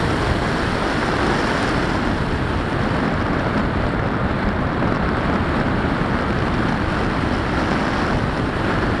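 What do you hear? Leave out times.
Steady rush of wind over the onboard camera of a Bixler 3 foam RC plane in flight, an even noise with no clear motor pitch.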